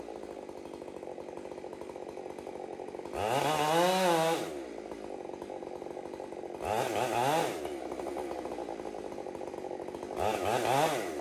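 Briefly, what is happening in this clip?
Two-stroke chainsaw revving in repeated bursts and dropping back to idle in between.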